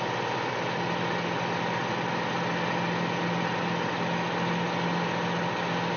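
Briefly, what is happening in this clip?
The 6V92 Detroit two-stroke V6 diesel of a 1979 Kenworth W900 dump truck running while it drives the hydraulics that raise the dump bed.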